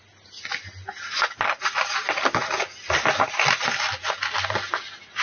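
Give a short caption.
Scissors cutting a circle out of a sheet of drawing paper covered in clear adhesive tape: a long run of irregular snips with the stiff paper rustling between them.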